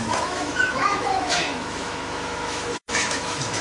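Several people's voices talking and calling over one another, indistinct chatter with no clear words. The sound cuts out for an instant about three seconds in.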